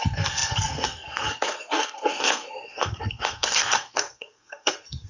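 Chunks of refrozen 'reshape' ice coated in matcha powder being bitten and chewed: a run of irregular crisp crunches and cracks, the sharpest and loudest coming a little past the middle and thinning out near the end.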